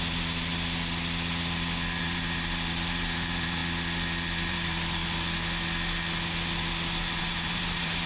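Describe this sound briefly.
Cessna 172 SuperHawk's piston engine and propeller droning steadily in flight, holding one even pitch throughout.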